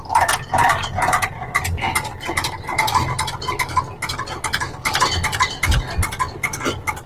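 Trailer tongue jack being hand-cranked to raise the tongue: a faint run of irregular clicks and ticks from the jack's gearing, a few a second.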